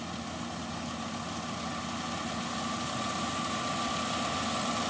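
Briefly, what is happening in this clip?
Yanmar AG600A rice combine harvester running as it cuts rice, its diesel engine and threshing machinery giving a steady drone.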